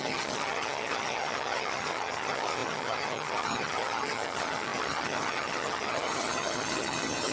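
Steady, loud noise of heavy metal-forming machinery in a factory, an even rush with no distinct knocks or tones.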